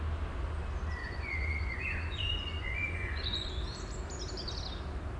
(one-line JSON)
{"title": "Südostviertel, Essen, Deutschland - essen, goebenstr 24, private garden", "date": "2014-04-09 06:15:00", "description": "A second recording, some minutes later - traffic increase\nEine zweite Aufnahme einige Minuten später. Sukzessive Zunahme des Verkehrs.\nProjekt - Stadtklang//: Hörorte - topographic field recordings and social ambiences", "latitude": "51.45", "longitude": "7.03", "altitude": "105", "timezone": "Europe/Berlin"}